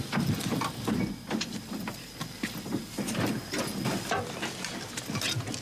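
Irregular knocks and clatter of boots and hands on the steel hull and turret of a Leopard 1 tank as soldiers clamber aboard and into the hatches.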